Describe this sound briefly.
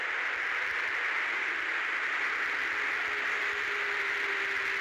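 Loud, steady static-like hiss with no breaks, strongest in the upper-middle range.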